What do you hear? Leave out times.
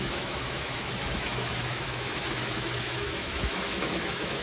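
Several N-scale model trains running on the layout: a steady rushing whir of small motors and wheels on track, with a faint low hum underneath.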